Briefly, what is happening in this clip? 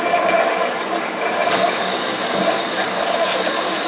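1996 Crane Plumbing Hymont toilet flushing.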